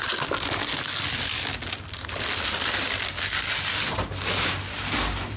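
Clear plastic wrapping crinkling and rustling as it is pulled off a new vacuum cleaner body. It is loudest about a second in and stops shortly before the end.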